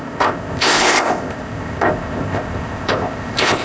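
Cordless impact driver hammering in short bursts as it tightens the 10 mm bolts on top of a car's front fender. A half-second burst about a second in and another at the end, with single clicks between.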